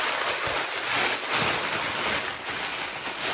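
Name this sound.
tissue paper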